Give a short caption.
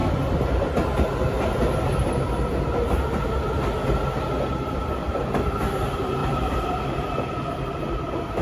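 Washington Metro subway train pulling into the station alongside the platform, its wheels clicking over the rail joints. An electric whine from the train falls slowly in pitch as it slows.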